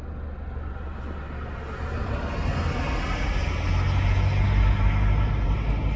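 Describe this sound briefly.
Car cabin road noise.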